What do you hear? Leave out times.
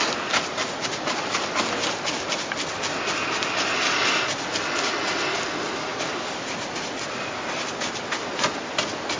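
Large round paintbrush dabbing paint onto a fascia board with punching strokes: a quick, irregular patter of soft bristle taps.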